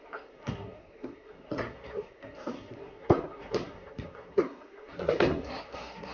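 Scattered taps and knocks of a plastic bath toy against a plastic laundry basket in a bathtub, as a baby handles it, with a short baby vocal sound about five seconds in.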